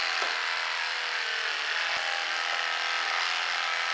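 Electric horse clippers running with a steady buzz as the blades shave the horse's coat on its neck.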